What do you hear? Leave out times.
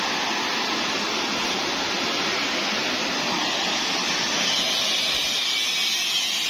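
High-pressure gas wok burner and three ring burners of a commercial stainless-steel range burning at full flame: a steady, loud roar of gas, dipping briefly a few times.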